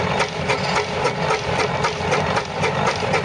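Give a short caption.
Fowler steam ploughing engine working, its exhaust beating in a steady rhythm as it winds in the steel plough cable on its drum.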